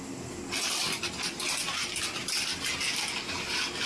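Plastic noodle packet crinkling and crackling as it is opened and handled, starting about a second in and going on irregularly.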